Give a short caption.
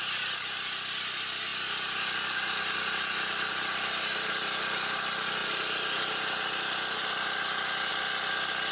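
Walk-behind power tiller's small engine running steadily under load as its rotary tines churn through soil.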